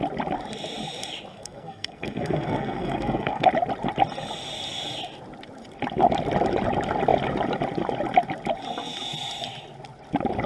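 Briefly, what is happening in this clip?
Scuba diver breathing through a regulator underwater.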